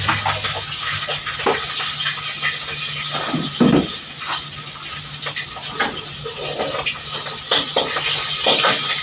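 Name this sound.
frying oil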